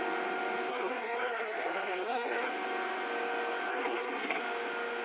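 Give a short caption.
Steady mechanical hum with several fixed whining tones from the ship's cargo crane running at constant speed as it hoists a load of steel rails out of the hold.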